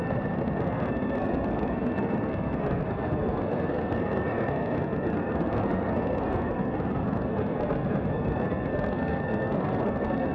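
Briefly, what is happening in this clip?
Suzuki V-Strom 1000 motorcycle's V-twin engine running while riding, a steady whine over a constant rush.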